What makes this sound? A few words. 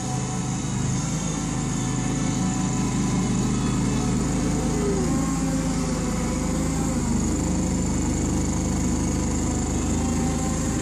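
small engine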